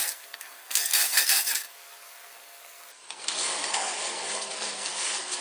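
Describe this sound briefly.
Steel Lazy Susan turntable bearing between two wooden boards, rattling and clicking in short bursts as it is handled and turned.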